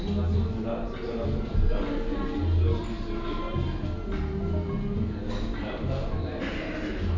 coffee break at Cafe Goldberg, Berlin Neukölln, ambience inside cafe.
(Sony PCM D50, OKM2)